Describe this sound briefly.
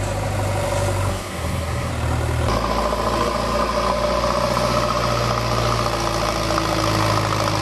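JCB backhoe loader's diesel engine running steadily while it pushes soil with its front loader bucket. The engine note steps to a different pitch a few times.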